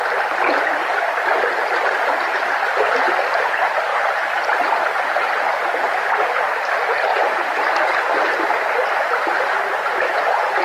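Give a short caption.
Shallow brook flowing steadily, an even rush of running water.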